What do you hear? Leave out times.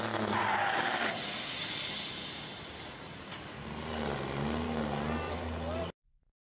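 Heavy truck diesel engine with a straight-through exhaust, revving up and down several times.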